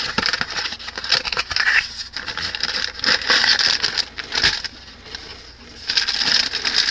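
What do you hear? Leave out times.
Hands handling and opening a cardboard figure box.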